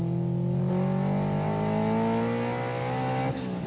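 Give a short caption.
Car engine accelerating hard up through the gears, heard from inside the cabin. The pitch climbs, drops sharply at each of three upshifts, and each higher gear takes longer to climb.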